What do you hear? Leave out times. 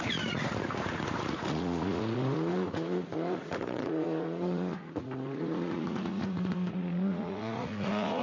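Rally cars going by one after another, each engine revving hard and changing up through the gears, its pitch repeatedly climbing and dropping. First a Peugeot 106 slides through on loose dust.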